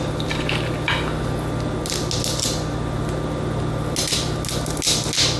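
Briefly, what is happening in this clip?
Boiled crawfish shells cracking and crackling as they are peeled apart by hand.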